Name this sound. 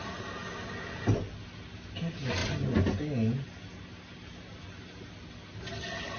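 water tap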